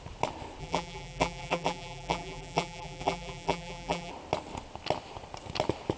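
Paintball marker firing close by in steady single shots, about two a second, speeding up into a quick string of shots near the end.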